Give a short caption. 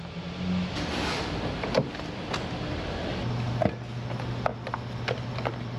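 A Milwaukee Fuel cordless power tool's motor whines steadily in two spells as it spins out battery hold-down and battery-tray bolts. The first spell rises a little in pitch before it stops. Clinks of tool and parts come in between.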